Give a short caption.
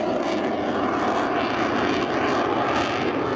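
JAS-39 Gripen fighter's Volvo RM12 turbofan making a steady, loud jet roar during a fly-past, its tone slowly sweeping and shifting as the jet passes and climbs away.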